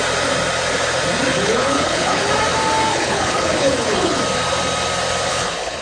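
CNC flatbed cutting table running: a steady airy rush with a low hum and a thin steady tone, and a motor whine that rises and then falls in pitch as the gantry makes a long move. About six seconds in, the rush and hum wind down.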